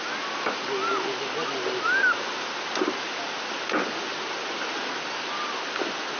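A few sharp knocks and taps, the loudest about three and a half seconds in, as raw mutton pieces are handled and set down on a corrugated metal sheet beside a wooden chopping board, over faint distant voices.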